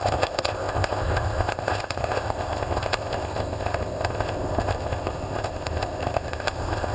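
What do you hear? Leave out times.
Mountain bike ridden fast over a dirt singletrack, heard from a camera on the bike: a steady rumble of tyres and wind on the microphone, with frequent sharp clicks and rattles from the bike jolting over the rough ground.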